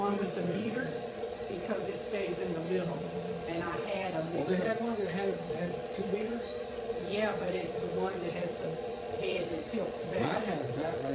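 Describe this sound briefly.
Two people talking over the steady hum of a KitchenAid Pro 600 series stand mixer running.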